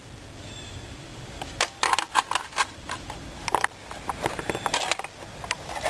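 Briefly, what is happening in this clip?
Footsteps on grass.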